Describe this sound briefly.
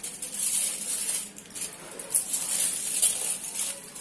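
Aluminium foil crinkling and crackling in irregular rustles as it is folded and pressed by hand around a block of dough.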